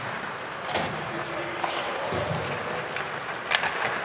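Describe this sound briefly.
On-ice sound of an ice hockey game: skates scraping the ice, sharp knocks of sticks, puck and boards coming at irregular intervals, and players' shouts.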